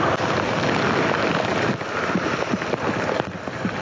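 Steady rushing wind noise on the microphone of a motorcycle riding through heavy rain, mixed with the sound of the bike and the wet road. The rushing eases a little about two seconds in.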